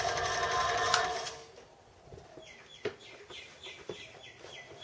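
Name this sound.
milling machine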